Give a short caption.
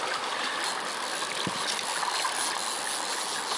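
River water running steadily over a shallow gravel bed.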